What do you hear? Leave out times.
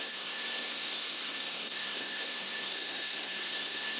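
Homemade CNC router's spindle running at high speed with a small end mill cutting into a wooden block: a steady high whine over a hiss.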